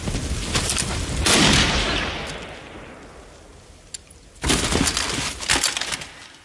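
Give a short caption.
Battle gunfire from a war-film soundtrack: a rapid exchange of rifle and machine-gun shots.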